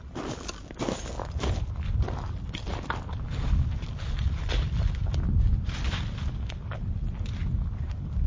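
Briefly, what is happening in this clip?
Footsteps on gravel and on a dirt path covered in dry leaves, many irregular steps over a steady low rumble.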